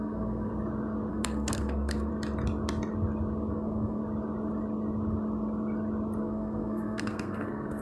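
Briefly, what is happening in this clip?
CFR electric locomotive running with a steady hum made of one strong low tone and several higher ones, with scattered short metallic clicks.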